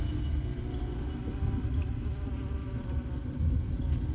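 Dark ambient horror soundscape: a continuous low, wavering buzzing drone.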